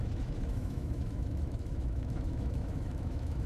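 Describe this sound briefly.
Steady, loud low rumble of an Airbus A350-900 airliner, unbroken and without sudden events.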